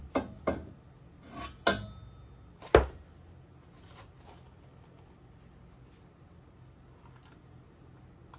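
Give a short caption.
Hand wrench clinking and knocking against metal line fittings while the HICAS hydraulic lines are being undone under the car: irregular metallic clicks and taps with short gaps.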